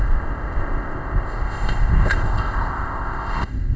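Low wind rumble on the microphone with one sharp crack about two seconds in that rings briefly. The sound cuts off abruptly near the end.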